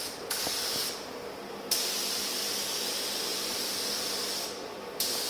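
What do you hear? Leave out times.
Gravity-feed paint spray gun spraying clear coat.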